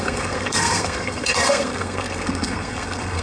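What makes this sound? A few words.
stirring pot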